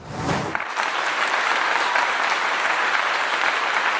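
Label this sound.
crowd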